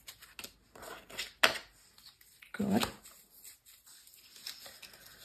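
Paper die-cut pieces and cardstock being handled on a cutting mat: light rustles and scattered taps, the sharpest a little under two seconds in.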